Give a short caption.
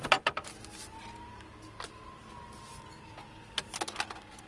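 A person diving headfirst into the water from a sailboat's bow.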